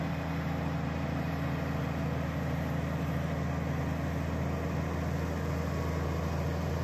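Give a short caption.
Shantui SD16 crawler bulldozer's diesel engine running steadily as the dozer works a soil stockpile.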